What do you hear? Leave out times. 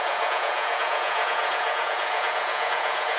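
Model trains running on the layout: a steady rolling and motor noise that keeps an even level throughout.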